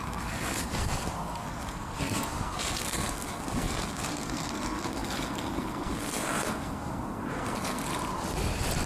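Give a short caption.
Wind buffeting the microphone, with a rushing wash of river water behind it. A plastic bag rustles now and then, and there are about half a dozen sharp knocks.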